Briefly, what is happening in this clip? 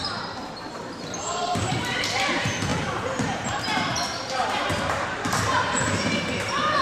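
A basketball dribbling on a hardwood gym floor during a game, with players and spectators shouting and talking throughout, echoing in the large gymnasium.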